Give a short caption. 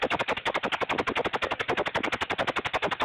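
A 16 hp engine running loud and steady on biogas, its exhaust firing in a rapid, even stream of sharp beats as it drives a generator.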